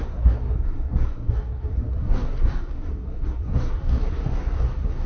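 Tatra KT4Dt tram running along the track: a steady low rumble with irregular sharp clacks from the running gear.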